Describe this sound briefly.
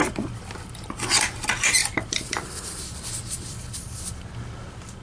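Metal clicks and scraping as a thin tool pries an electric cooling-fan motor's magnet and its metal retaining clip out of the steel housing.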